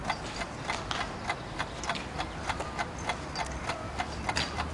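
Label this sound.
clock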